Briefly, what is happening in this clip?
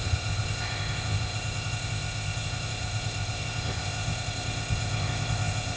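Steady room hum: a low drone with several fixed higher tones, the background hum of a large gymnasium's building systems.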